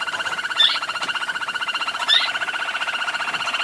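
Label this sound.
canary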